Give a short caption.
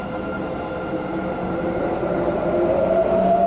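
Kintetsu 5800 series electric train starting off from the platform.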